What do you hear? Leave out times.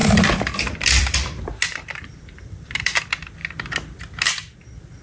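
Diecast toy cars handled in the hands: a string of sharp clicks and taps as their small opening doors snap open and shut and their metal and plastic parts knock together.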